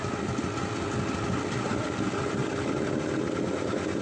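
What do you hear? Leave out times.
Yamaha 40 hp two-stroke outboard motor running steadily on a test stand, a dense rapid firing beat. It is running on a fuel mix with too much two-stroke oil in it, which makes it smoke heavily.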